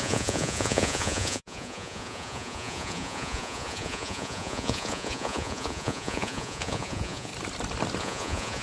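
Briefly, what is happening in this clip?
Heavy rain falling on a road and roadside vegetation, a dense, steady patter.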